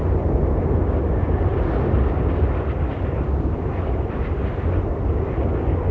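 Steady deep rumble of a jet airliner in flight, engine and air noise without let-up.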